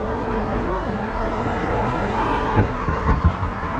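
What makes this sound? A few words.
road traffic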